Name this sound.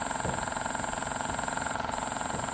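vehicle engine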